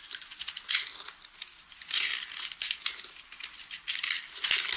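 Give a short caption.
A utility knife blade scraping and cutting into bars of dry soap: crisp crunching and crackling in repeated strokes as flakes and crumbs break off, with brief pauses between strokes and now and then a sharp snap.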